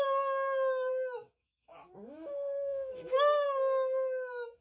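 Chihuahua howling: two long howls, the second opening with a rising glide and growing louder partway through.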